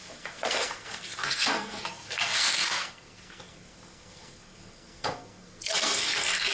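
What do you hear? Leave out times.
Leftover wort and trub poured from a stainless steel Grainfather kettle into a toilet, in several splashing pours with knocks of the metal kettle.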